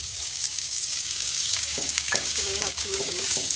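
Chicken feet in chili paste sizzling in a wok while a spatula stirs and scrapes them around the pan, with a few clacks of the spatula against the metal.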